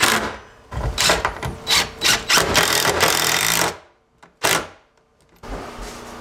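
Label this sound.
cordless drill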